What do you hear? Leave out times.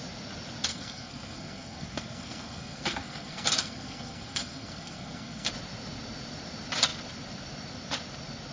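Sharp wooden knocks of bamboo poles and panels being handled and struck.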